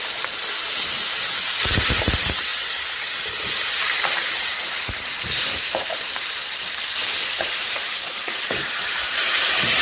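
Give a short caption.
Seasoned chicken pieces sizzling as they are spooned into a hot aluminium pot, a steady frying hiss, with short knocks of the metal spoon against the pot.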